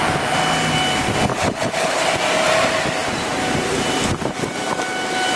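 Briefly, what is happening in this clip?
Japanese railway level-crossing alarm ringing steadily while an electric train passes over the crossing.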